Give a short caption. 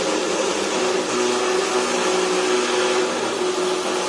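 Automatic 355 circular-saw cutting machine for steel pipe and box tube running, its motor and saw giving a steady whine over a hum.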